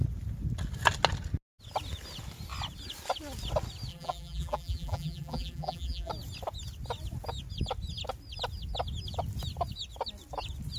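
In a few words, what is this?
chicken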